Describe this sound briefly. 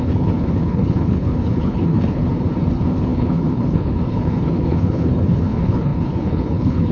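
Steady airliner cabin drone of engines and airflow, with a low hum and a fainter higher whine held throughout.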